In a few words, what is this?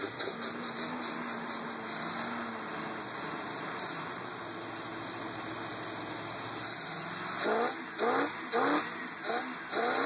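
engine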